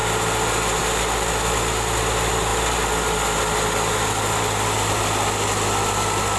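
Tractor-driven wheat thresher running steadily while wheat sheaves are fed into it: a continuous, even mechanical drone with steady humming tones.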